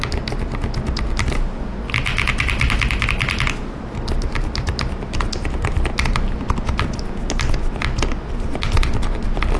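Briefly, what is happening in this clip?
Typing on an Epomaker TH40 40% gasket-mount mechanical keyboard, starting on Nude Rosa silent switches: a continuous run of muted keystrokes.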